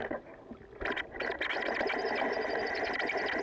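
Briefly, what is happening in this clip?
Wooden double-band speargun fired underwater.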